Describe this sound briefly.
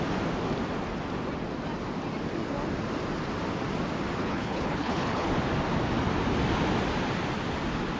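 Ocean surf breaking on a beach.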